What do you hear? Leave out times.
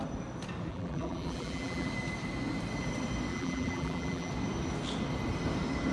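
ÖBB REX regional train's passenger coaches rolling slowly past with a low rumble.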